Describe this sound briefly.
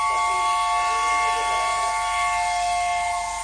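Steam locomotive whistle sounding a chord of several notes.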